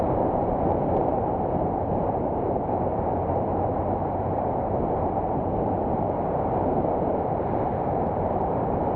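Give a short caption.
Yamaha M-Slaz's 155 cc single-cylinder engine running steadily at cruising speed, mixed with wind rushing over the microphone of a rider-mounted camera.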